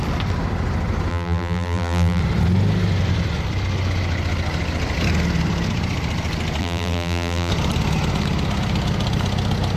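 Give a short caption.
A vehicle engine running at low speed.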